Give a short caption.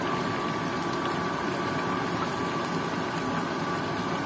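Chicken afritada stew simmering in a frying pan over a gas burner, a steady bubbling hiss.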